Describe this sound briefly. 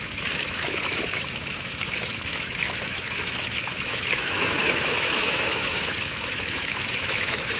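Shallow water sloshing and splashing steadily around men wading waist-deep while they work a bamboo fence fish trap, with many small quick splashes throughout.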